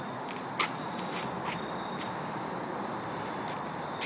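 Light footsteps on a leaf-strewn woodland tee area: a handful of soft clicks and crunches in the first two seconds, one sharper than the rest about a second in, over faint steady outdoor ambience with a thin high steady tone.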